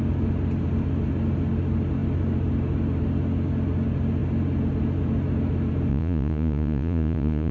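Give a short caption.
Cabin noise inside a Class 159 Sprinter diesel multiple unit running at speed: a steady drone from its underfloor diesel engine over the rumble of wheels on rail.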